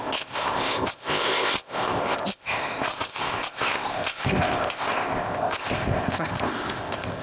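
Pneumatic roofing nail guns firing into the roof deck: a string of sharp shots at irregular spacing, at times several a second.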